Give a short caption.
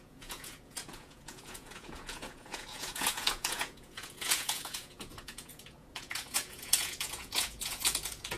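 Plastic cello pack of trading cards being handled and torn open.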